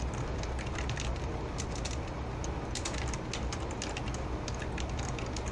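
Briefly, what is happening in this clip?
Scattered light clicks of a computer keyboard, in short irregular runs, over a steady low hum.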